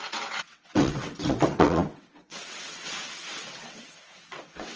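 Plastic packaging bags crinkling and rustling while a styrofoam packing insert and the wrapped appliance are handled, with a few light knocks. The busiest crinkling comes about one to two seconds in, then a softer rustle goes on and fades.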